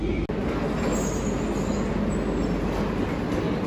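Barcelona Metro train running on the rails, a steady loud rumble, with a faint high wheel squeal about a second in.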